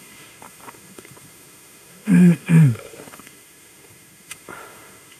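Mostly quiet with faint handling ticks. About two seconds in, a person's voice makes two short sounds half a second apart, each falling in pitch.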